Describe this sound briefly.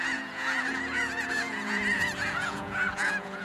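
A large flock of snow geese calling, with many overlapping honks going on without a break.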